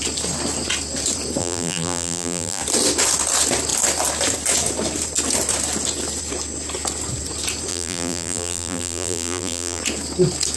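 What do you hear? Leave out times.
Close-up eating sounds from two people eating rice by hand off a banana leaf: chewing and many short, sharp mouth clicks, with fingers working through the rice on the leaf.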